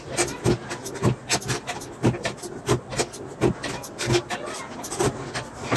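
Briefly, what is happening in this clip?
A knife blade chopping through a tightly rolled sheet of yufka dough in a wooden cutting box, slicing erişte noodles.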